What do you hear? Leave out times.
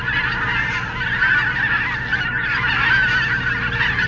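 A large flock of geese honking, many calls overlapping without a break, over a steady low hum.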